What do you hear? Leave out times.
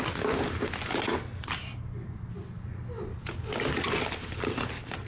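A hand rummaging through a fabric bag of plastic Easter eggs: the bag rustling and the hollow eggs clicking against each other.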